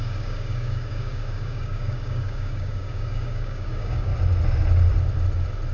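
Steady low engine drone, swelling slightly about five seconds in.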